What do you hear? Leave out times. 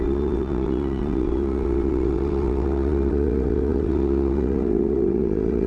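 Kawasaki Ninja H2's supercharged inline-four engine under way in traffic, its pitch rising and falling with the throttle.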